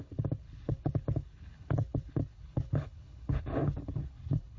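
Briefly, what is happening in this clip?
Wind buffeting the microphone.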